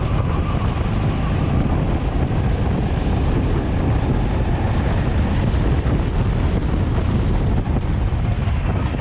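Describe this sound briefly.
Onboard sound of a Sodi rental kart on track: its engine running hard, the pitch shifting as the kart speeds up and slows through corners, under heavy wind rush on the microphone.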